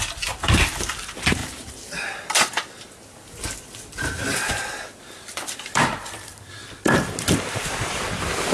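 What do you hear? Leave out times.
A series of sharp, uneven knocks and thunks, about a dozen, some ringing on briefly after the hit, like blows on wood.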